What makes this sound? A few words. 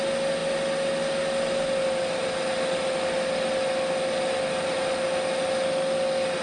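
milling machine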